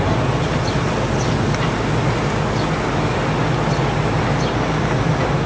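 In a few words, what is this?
engine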